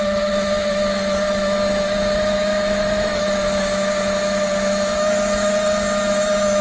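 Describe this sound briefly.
Martian 2 quadcopter's brushless motors and propellers whining steadily, heard from the action camera on board.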